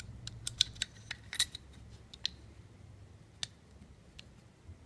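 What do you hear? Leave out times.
Small sharp metal clicks and taps from a Sig Sauer P226 pistol frame being handled as its trigger pivot pin is seated.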